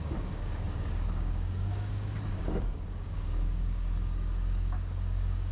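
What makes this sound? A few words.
SUV engine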